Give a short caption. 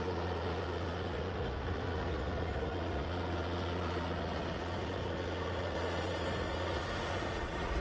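Heavy diesel engine of a Caterpillar Challenger tractor running steadily with a deep drone while hauling a scraper pan.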